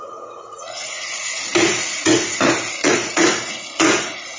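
Tomatoes and garlic sautéing in oil in a frying pan, a steady sizzle that grows louder about a second in as the glass lid is lifted. Over it come six sharp clinks of metal against the pan, about two a second, as the pan is worked.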